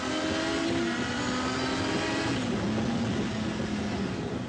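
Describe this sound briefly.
Sport motorcycle engine accelerating hard.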